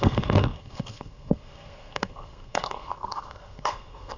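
A quick cluster of sharp clicks and knocks, then single sharp taps every half second to a second, like small hard objects or a handheld camera being handled.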